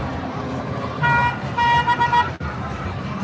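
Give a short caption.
Golf cart horn honking.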